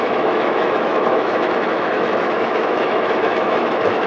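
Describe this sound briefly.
Mid-roast coffee beans tumbling in a West Bend Stir Crazy under a turbo convection oven: the oven's fan makes a steady whirring rush over a light rattle of beans.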